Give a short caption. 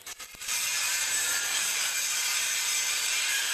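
Arc welding on the steel rim of a cement-mixer drum.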